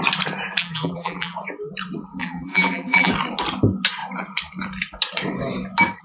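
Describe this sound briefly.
Metal spoons scraping and clinking against glass bowls as food is scooped up, with a series of sharp clinks, several of them ringing briefly.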